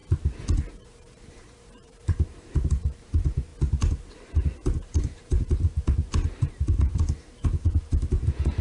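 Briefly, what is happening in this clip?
Typing on a computer keyboard.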